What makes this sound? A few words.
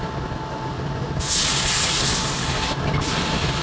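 spray gun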